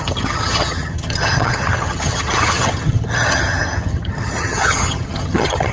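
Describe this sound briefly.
A hiker's footsteps on a rocky dirt trail: irregular crunches and scuffs of boots on stones and gravel over a steady outdoor hiss.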